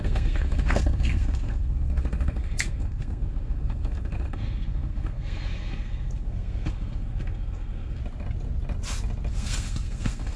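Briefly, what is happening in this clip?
A steady low rumble with scattered light clicks and taps from a spinning reel and short ice-fishing rod being handled and reeled.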